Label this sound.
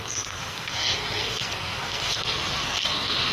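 footsteps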